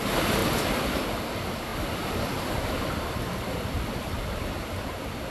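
Heavy rain pouring down steadily, a dense even hiss; the sound drops out for a moment right at the start.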